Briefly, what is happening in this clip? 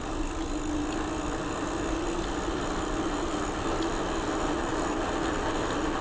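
BMC mountain bike riding along a paved street.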